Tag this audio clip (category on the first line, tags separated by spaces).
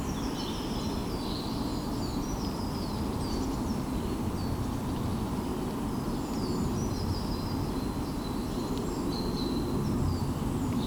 Soundscapes > Nature
modified-soundscape Dendrophone phenological-recording field-recording sound-installation